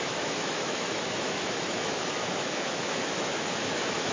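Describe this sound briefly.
Waterfall rushing steadily down a rock face, a continuous even roar of falling water.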